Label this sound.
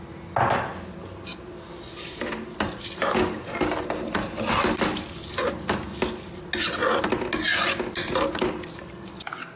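cooking pot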